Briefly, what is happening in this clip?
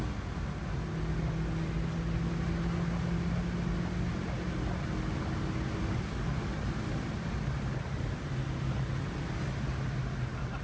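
Saab 9-3 Viggen's built turbocharged four-cylinder engine pulling hard under acceleration, heard from inside the cabin.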